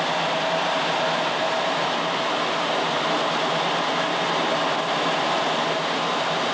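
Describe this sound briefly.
MiG-21 jet engine heard from inside the cockpit while rolling along the runway.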